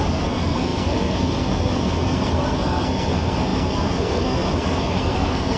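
Diesel locomotive engine idling while the train stands still: a steady low drone that holds level without revving.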